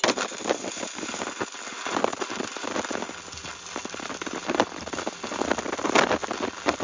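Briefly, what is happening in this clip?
Stick (arc) welding thin steel with a 1.6 mm rod on an inverter arc welder.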